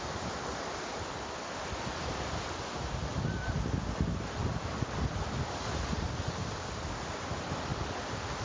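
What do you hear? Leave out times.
Small freshwater lake waves breaking and washing up onto a sandy shore in a steady surf.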